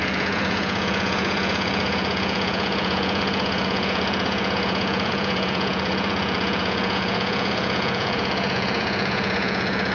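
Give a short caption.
An engine running steadily at a constant speed, loud and close, with a steady low hum that does not change.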